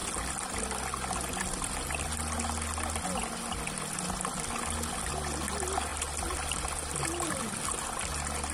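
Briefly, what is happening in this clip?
Shallow water trickling steadily over a flat rock ledge and spilling into a pool; a faint, even running and pouring sound.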